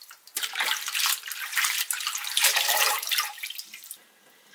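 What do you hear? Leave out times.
Water sloshing and splashing in uneven bursts as hands swish and rinse blanched soybean sprouts in a bowl of water in a sink.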